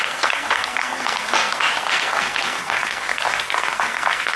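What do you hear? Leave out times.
Studio audience applauding.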